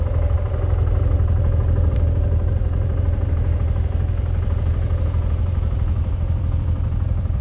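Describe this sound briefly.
Adventure motorcycle riding along with wind buffeting the microphone in gusts.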